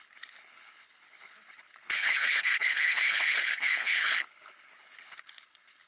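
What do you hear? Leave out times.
Mountain bike rolling over a forest singletrack, with muffled tyre noise, rattling and occasional sharp knocks from the bike.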